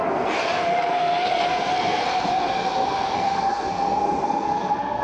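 Madrid Metro train pulling out of the platform and away into the tunnel. Steady loud rumble of wheels on rail, with a motor whine that slowly rises in pitch as it speeds up.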